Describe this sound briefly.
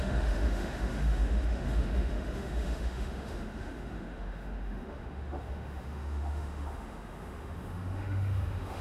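A TTC streetcar running past on its rails.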